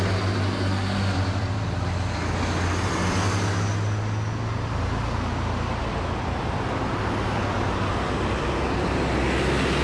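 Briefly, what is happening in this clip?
Heavy diesel trucks and cars on a highway.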